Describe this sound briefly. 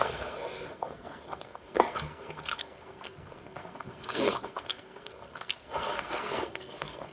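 Close-miked chewing and biting as two people eat rice and bhurji with their hands, with irregular short sharp clicks and several louder mouthfuls.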